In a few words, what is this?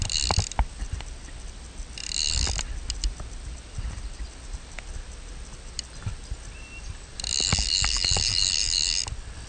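fishing reel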